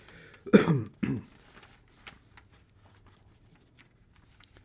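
A man clearing his throat, two short falling vocal grunts about half a second in, followed by faint scattered rustling and ticks of papers being leafed through.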